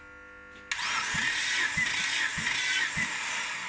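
Mitsubishi 6G74 3.5-litre V6 being cranked over on its starter motor for a compression test of the third cylinder. It starts abruptly about a second in as a loud whirring, with a low thump about every 0.6 s, and begins to die away near the end.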